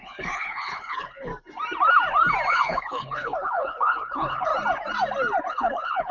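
Police siren on a fast yelp, starting about two seconds in: a quick run of falling wails, several a second, getting quicker as it goes.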